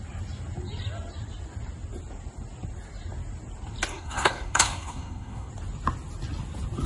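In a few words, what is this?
outdoor ambience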